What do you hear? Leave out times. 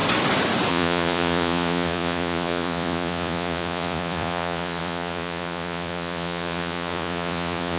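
Ryko SoftGloss Maxx 5 soft-touch automatic car wash running: a steady rushing hiss of water spray and spinning cloth brushes scrubbing a foam-covered vehicle.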